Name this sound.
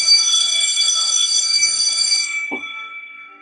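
school bell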